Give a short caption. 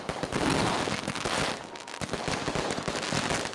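Consumer fireworks going off in a rapid, nearly continuous string of bangs and crackles.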